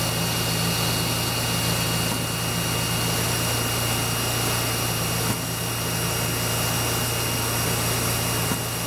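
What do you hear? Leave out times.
CNC mill spindle running steadily as a tiny end mill cuts a latch profile into brass plate, over a steady hiss of compressed air from the coolant nozzle.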